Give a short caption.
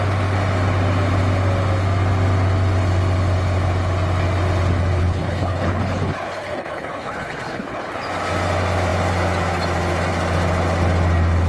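Heavy diesel engine of earthmoving machinery running steadily.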